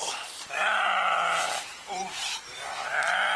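Belgian Malinois growling while it grips a decoy's bite sleeve: two long growls, the first starting about half a second in and the second near the end.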